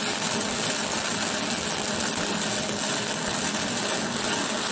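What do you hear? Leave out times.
Flux-core MIG welding arc from a Hobart welder on 1-inch angle iron.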